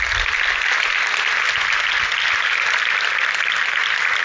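Audience applauding: many people clapping at once in a dense, steady clatter.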